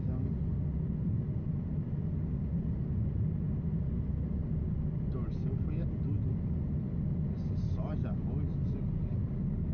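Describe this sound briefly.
Truck cab noise while driving: a steady low engine and road rumble with a few scattered knocks and rattles.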